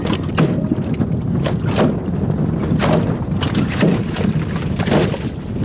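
Wind buffeting the microphone and water slapping a small plywood sailing skiff, with irregular knocks and rustles of sailcloth and spars being handled while the lug sail is reefed.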